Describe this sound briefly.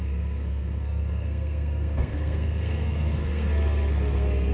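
Diesel engines of a Case wheel loader and a rear-loader garbage truck running.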